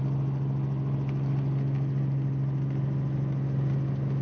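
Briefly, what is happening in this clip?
Light helicopter's engine and rotors running steadily, heard from inside the cockpit: a constant low hum with steady overtones that holds its pitch throughout.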